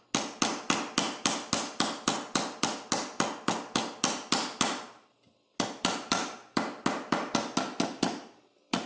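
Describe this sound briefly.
A hammer sinking a tinplate fruit cutout into a hollow carved in a beech block.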